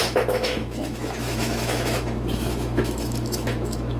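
Hot Wheels die-cast toy cars handled by hand: a sharp clack just after the start, then a few faint clicks and rustles over a steady low electrical hum.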